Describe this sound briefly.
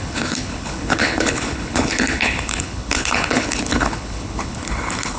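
Fingertip scraping pressed glitter eyeshadow out of a palette's pans: bursts of scratching and crackling with short pauses between.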